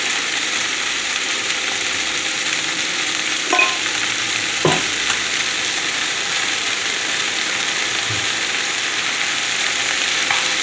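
Chicken pieces sizzling steadily as they brown in oil in a stainless frying pan. Two light knocks about three and a half and four and a half seconds in.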